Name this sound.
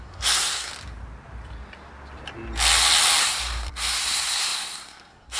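cordless ratchet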